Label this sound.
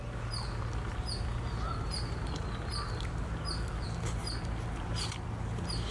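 animal chirp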